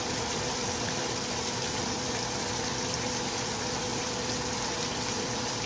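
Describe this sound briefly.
Breaded pork chops frying in hot oil in a skillet: a steady, even sizzle of bubbling oil.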